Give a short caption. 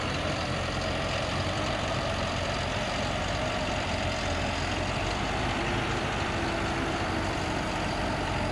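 Engine of a laden timber truck running at low revs as the truck crawls along slowly, getting gradually louder as it draws near and passes.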